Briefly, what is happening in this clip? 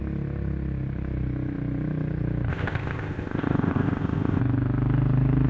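Honda CBR250R single-cylinder engine running close by, a steady low rumble with its pitch rising and falling.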